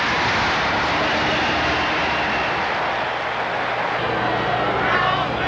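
A large stadium crowd cheering as a steady roar after a pass play, easing slightly near the end.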